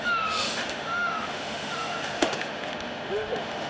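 A bird calling in three short, slightly falling notes about a second apart, faint over the open-air background. A single sharp click comes a little past halfway.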